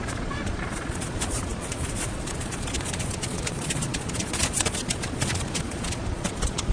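Gentoo penguin footsteps on a packed snow path: a quick run of small clicks and scuffs that grows louder as the bird nears, loudest about four and a half seconds in.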